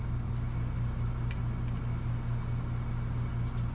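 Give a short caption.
Metal tools and brake parts being handled on a workbench: a few light metallic clicks.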